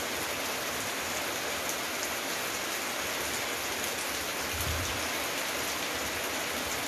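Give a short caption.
Steady rain falling on garden plants and wet paving, an even hiss of many drops.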